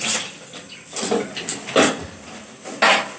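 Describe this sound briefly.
Scrubbing and wiping a stainless steel gas stove.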